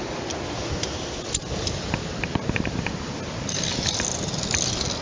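Via ferrata carabiners and metal climbing gear clicking and jingling, with a run of sharp clicks about one and a half seconds in and a longer jingling rattle about three and a half seconds in, over a steady rushing noise.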